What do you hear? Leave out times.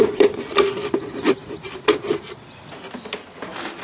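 Cut plastic pop bottles being handled and fitted onto PVC pipe.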